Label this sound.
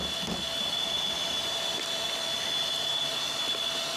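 RC car fan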